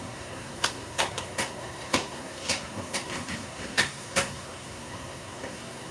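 Two dogs eating from a plastic tray beside a person eating from a plate: about a dozen sharp clicks and taps of chewing and of food and teeth or fingers on tray and plate, bunched between about a half and four and a half seconds in.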